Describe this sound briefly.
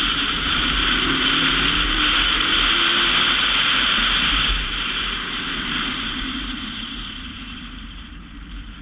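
A car's engine revving up and down as the car is driven hard, heard from inside the cabin over steady road and wind noise.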